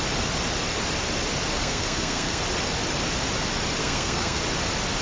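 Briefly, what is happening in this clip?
Steady wind noise on the microphone.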